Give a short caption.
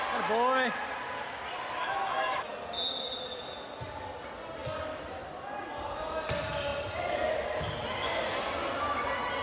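Volleyball rallies echoing in a large gymnasium: the ball being struck and bouncing, short squeaks of sneakers on the hardwood floor, and players and spectators shouting and cheering.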